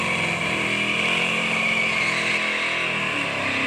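Drag car doing a burnout: the engine is held at steady high revs while the rear tyres spin and squeal on the pavement.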